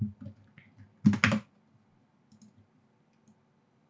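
Computer keyboard keys tapped in short bursts during the first second and a half, followed by a few faint, spaced mouse clicks.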